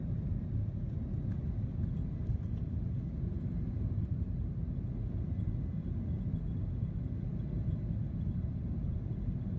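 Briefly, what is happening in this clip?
Steady low rumble in the cabin of a Boeing 737-800 taxiing on the ground, its CFM56-7B engines at taxi power, with a faint high engine whine above it.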